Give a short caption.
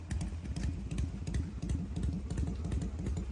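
A motorcycle engine running at a steady idle, a continuous quick train of low, uneven pulses.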